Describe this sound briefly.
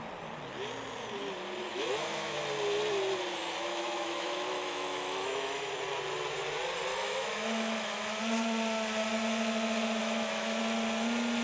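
FPV quadcopter's brushless motors and propellers whining, heard from the onboard camera, the pitch rising and falling with the throttle.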